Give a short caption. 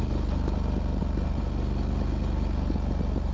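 Harley-Davidson Pan America's Revolution Max 1250 V-twin running as the motorcycle is ridden, its note shifting up and down in steps with the throttle.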